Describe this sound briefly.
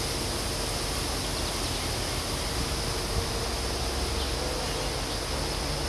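Distant diesel locomotive running with a steady low rumble and faint hum as it approaches slowly.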